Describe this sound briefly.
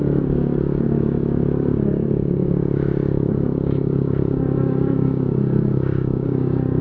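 Honda CBR125R's single-cylinder 125cc four-stroke engine running steadily while the motorcycle rides along.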